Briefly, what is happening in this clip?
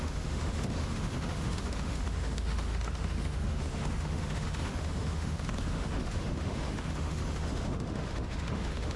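Steady noise of a fishing boat at work: the engine's low drone under the rush of water spray hitting the sea surface, with wind on the microphone.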